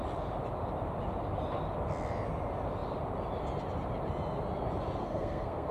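Gulls calling a few times over a steady low rumble.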